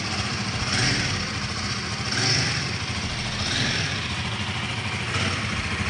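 Royal Enfield Himalayan 452's single-cylinder engine and exhaust running at idle, with the throttle blipped about four times, each rev rising and falling back.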